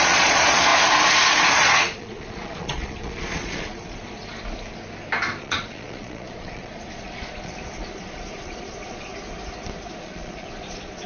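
Flood coolant spraying and splashing inside a CNC mill's stainless steel enclosure, a loud steady hiss that cuts off suddenly about two seconds in. After it come a few faint clicks and a low steady hum.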